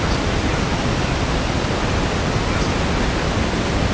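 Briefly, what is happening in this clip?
Steady rushing noise over the GoPro's sound track, even and unchanging, burying the ceremony.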